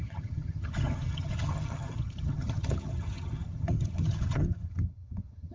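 Hooked largemouth bass splashing at the surface as it is reeled in. Then it is swung aboard and flops with several loud thumps on the boat's deck a little after four seconds in.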